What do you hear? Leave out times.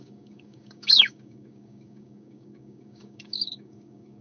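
Dog chewing a squeaky plush toy, setting off a few short squeaks.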